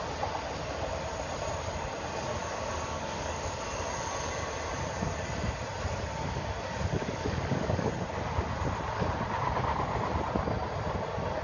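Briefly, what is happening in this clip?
Freight train cars (autoracks and manifest cars) rolling past, a steady rumble of steel wheels on rail. It grows louder.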